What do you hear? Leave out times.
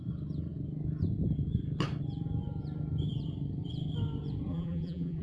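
Hino truck's diesel engine running with a low, steady hum in the distance, while birds chirp over it again and again.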